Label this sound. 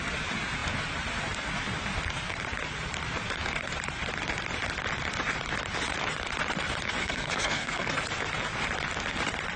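rain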